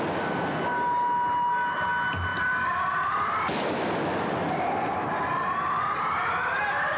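Emergency-vehicle siren over loud, rough street noise: a steady high tone early on, then two slow rising wails.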